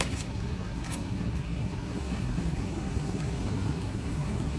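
Steady street traffic noise, a low rumble of passing vehicles, with two brief clicks near the start.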